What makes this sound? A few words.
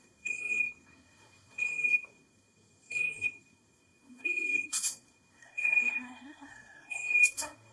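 vehicle beeper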